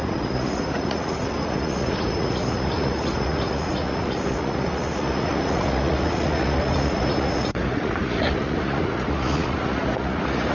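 Steady rushing outdoor noise with a constant high whine and soft, regular chirps running through it. Both stop abruptly about seven seconds in.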